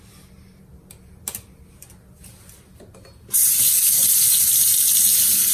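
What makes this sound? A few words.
kitchen faucet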